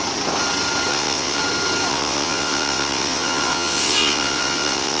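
A heavy vehicle's reversing alarm beeping steadily, one high half-second beep about once a second, over the low running of diesel engines. A short hiss comes about four seconds in.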